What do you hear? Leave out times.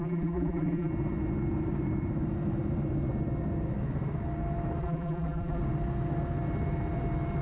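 Helicopter in flight, heard from inside the passenger cabin: a loud, steady drone of engine and rotor with a constant hum.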